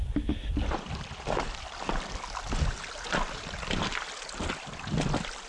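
Shallow water trickling and gurgling over stones, with scattered small splashes and clicks at irregular intervals.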